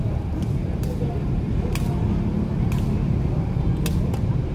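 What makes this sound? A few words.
shuttlecock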